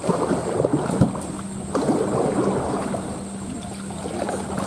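River water splashing and gurgling close to the microphone, an irregular stream of small splashes.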